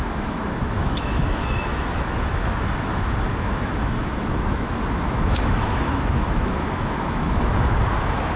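Steady background rumble of road traffic, with a few light clicks from handling a roll of insulating tape.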